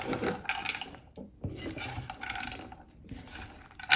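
A spoon stirring frozen peas through cooked minced meat in a pan, scraping and clinking against the pan, with one sharper knock about four seconds in.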